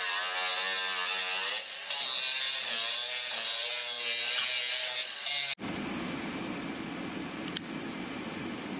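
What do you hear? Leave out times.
Cordless angle grinder grinding back cracked steel bracing before a weld repair, its whine dipping and rising in pitch as it bites, with two brief drops.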